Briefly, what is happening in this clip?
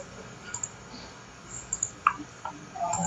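A computer mouse clicking several times, faint and irregular.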